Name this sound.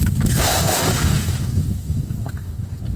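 cast net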